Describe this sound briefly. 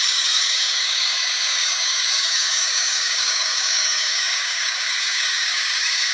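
Boeing 737-800's CFM56-7B jet engines at takeoff thrust: a steady, loud rushing hiss with a faint high whine, holding level after spooling up.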